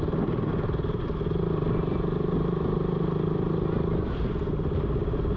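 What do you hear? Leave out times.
Motorcycle engine and exhaust running at a fairly steady speed while being ridden, with road and wind noise underneath.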